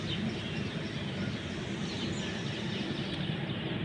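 A steady low background rumble, with faint short crackles from a kitten chewing dry kibble.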